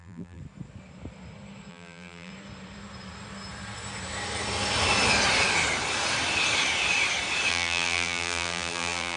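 A train passing close by at speed. The wheel and rail noise builds over a few seconds to a loud rush for about four seconds, then drops away sharply as the train clears.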